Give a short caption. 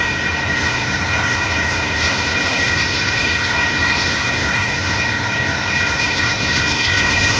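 Railroad grade-crossing warning bell ringing rapidly and without a break.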